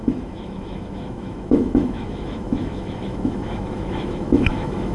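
Marker pen writing on a whiteboard: faint scratchy strokes with a few sharp taps of the tip on the board, about two seconds in and again near the end.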